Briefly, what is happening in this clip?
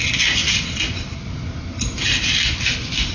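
Kitchen knife cutting up a fish on a cutting board: scattered scrapes and light clicks.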